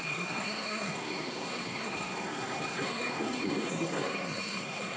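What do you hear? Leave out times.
Steady whirring machine-shop machinery with several high, steady whining tones, broken by three abrupt cuts.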